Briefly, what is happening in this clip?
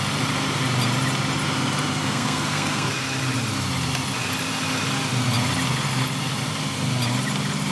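Diesel engine of earthmoving machinery running at work, steady, its pitch shifting a few times.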